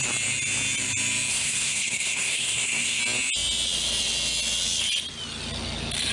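DeWalt cordless angle grinder with its disc grinding against the fused end of a steel pipe crucible, a high-pitched grinding. It stops about five seconds in, followed by one short burst of grinding about a second later.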